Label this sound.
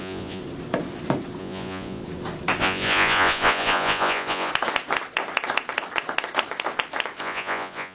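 applause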